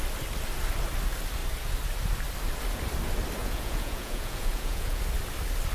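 A loud, steady rushing noise with a heavy low rumble that swells and dips.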